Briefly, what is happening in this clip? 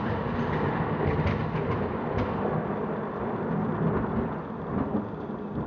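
Two long peals of close thunder.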